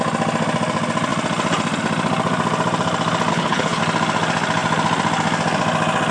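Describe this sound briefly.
Small stationary engine running steadily, driving a brick-making machine.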